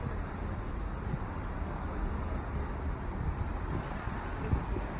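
Steady city street traffic noise, a low rumble of passing vehicles.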